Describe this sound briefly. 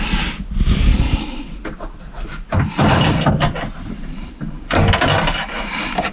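Intermittent handling noises from parts and tools: light rustles, clicks and small knocks.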